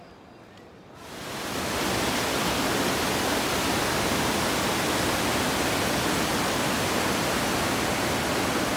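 Mountain river running hard over boulders in white-water rapids, a loud steady rush that starts about a second in.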